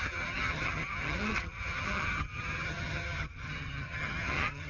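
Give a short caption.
Kawasaki KX125 125cc two-stroke single-cylinder motocross engine, heard from on the bike, revving up and dropping back over and over as the rider accelerates, shifts and rolls off for corners and jumps.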